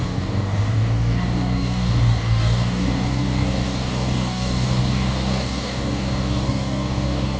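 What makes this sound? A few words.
diesel engine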